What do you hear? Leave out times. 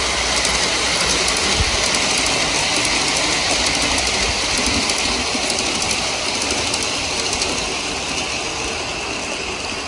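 USA Trains large-scale model train running on outdoor garden track.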